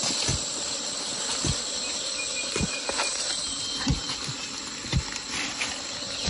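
Insects calling in a steady high-pitched, cricket-like chorus, with a dozen or so short dull thuds at irregular intervals.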